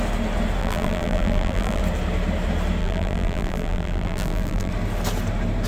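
2003 Chevrolet 2500 utility truck's engine idling, a steady low hum, with a few footsteps crunching on gravel in the second half.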